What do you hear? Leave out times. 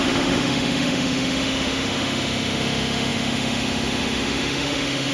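Steady machine hum with a few scattered knocks and clicks.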